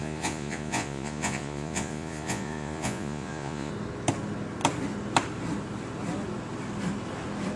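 Construction machinery engine running steadily, with irregular sharp knocks and taps over it, a few louder ones about halfway through.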